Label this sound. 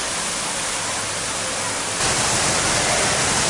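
water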